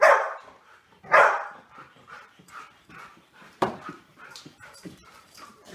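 Golden retriever barking twice, loudly and about a second apart, while playing tug with a toy. Softer, shorter sounds follow, with one sharp knock about three and a half seconds in.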